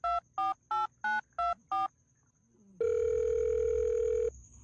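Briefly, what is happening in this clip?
Telephone keypad tones, about eleven quick two-tone beeps in a row.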